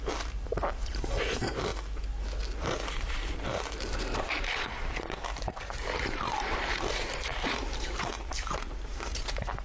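Close-miked crunching and chewing of mouthfuls of shaved ice, a dense run of crackles and crunches. About halfway, a metal spoon scrapes and clinks in a plastic tub.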